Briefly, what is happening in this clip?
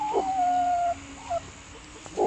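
Nesting hens in a laying crate.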